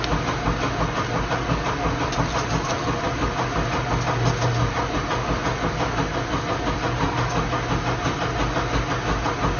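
A steady low hum, with a few faint light ticks from a spice shaker being shaken.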